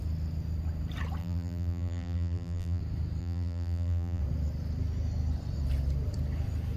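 Forest ambience: a steady low rumble under a steady high drone of insects, with one short squeak falling in pitch about a second in.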